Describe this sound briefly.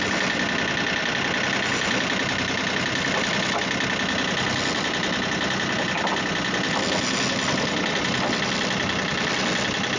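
Sailboat's inboard auxiliary engine running steadily under way while motor sailing, with a thin, steady high-pitched whine over the engine sound.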